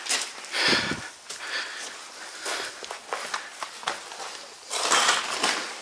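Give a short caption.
Footsteps climbing a staircase littered with loose paper and debris, each step crunching and rustling the scattered papers in an irregular pattern.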